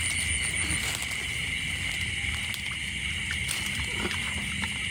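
Water sloshing and a few light knocks, over a steady high chirring of insects.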